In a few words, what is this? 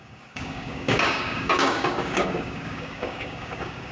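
cut-off tool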